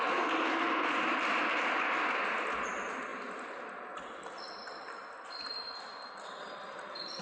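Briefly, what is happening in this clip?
A table tennis rally.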